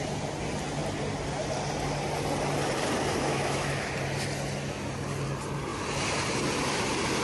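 Small waves breaking and washing up a pebble beach, the surf swelling louder twice, under a steady low hum.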